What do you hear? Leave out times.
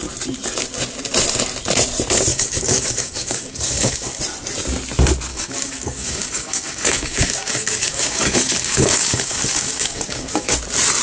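Plastic parcel wrapping and packing tape being cut with a knife and torn off by hand.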